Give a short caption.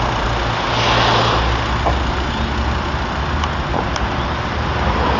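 Peugeot 206 engine idling steadily, with a low even hum.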